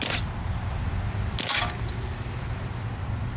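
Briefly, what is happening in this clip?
Sig Sauer P226 X-Five CO2 BB pistol firing three shots, each a sharp pop.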